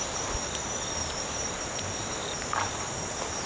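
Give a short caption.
Steady, high-pitched chorus of insects buzzing on without a break, with occasional faint footsteps and small clicks.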